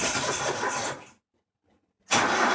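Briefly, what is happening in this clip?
Small engine of a zero-turn riding mower running steadily in the cold.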